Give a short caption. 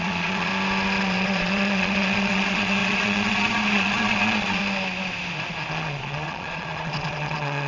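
Onboard sound of a 1991 Kookaburra Formula Ford 1600's four-cylinder Ford Kent engine under full throttle.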